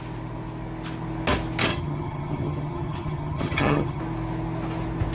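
Kitchen door clicks and knocks: two sharp clicks about one and a half seconds in, then a heavier thump near four seconds as a refrigerator door is opened, over a steady low hum.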